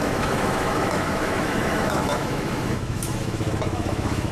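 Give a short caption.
Street-side wok-cooking noise: a steady rushing haze of gas burners and cooking with scattered clicks and clinks of a wooden spoon against the wok and plate.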